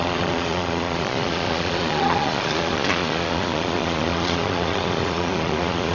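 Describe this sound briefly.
A recording of a steady mechanical rumble with a constant low hum, like a large vehicle's engine running, played over loudspeakers.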